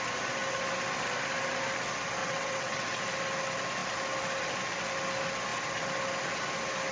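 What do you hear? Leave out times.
Film projector running: a steady mechanical hum with two constant tones over an even hiss, unchanging throughout.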